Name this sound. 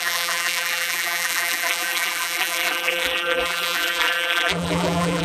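angle grinder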